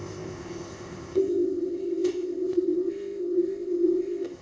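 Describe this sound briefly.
Inside a tram standing at a stop: a steady hum with a couple of knocks.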